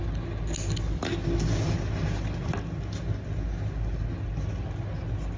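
Thread snips cutting the yarn with a sharp click about half a second in, followed by a few light clicks of handling the crochet hook and yarn, over a steady low hum.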